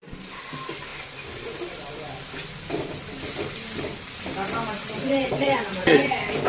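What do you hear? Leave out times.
Curry ingredients sizzling in hot oil in an aluminium pot, with a steel spoon stirring and scraping and clinking against the pot. The sizzle is a steady hiss, and the spoon makes many short clicks over it.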